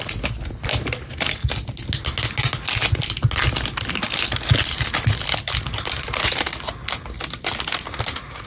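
Clear plastic shrink wrap being picked at and peeled off a metal Poké Ball tin, crinkling and crackling in quick, irregular bits throughout.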